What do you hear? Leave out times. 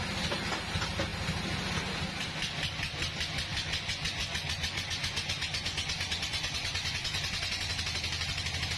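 A band sawmill running and sawing through a teak log. It starts with a fast, even rattle.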